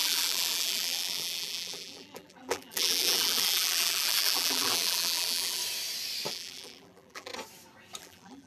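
Motor of a handheld Ozito power tool running in two long runs. The second starts suddenly about two and a half seconds in, and each fades away over a few seconds. A few light knocks follow near the end.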